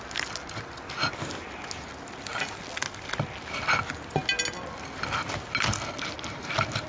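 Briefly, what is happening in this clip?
Metal cutlery clinking and scraping against a china plate while roast goose is carved, about a dozen sharp clinks at irregular intervals, a couple ringing briefly.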